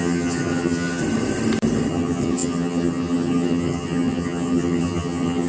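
Steady low mechanical hum with a faint high whine above it, cutting out for an instant about one and a half seconds in.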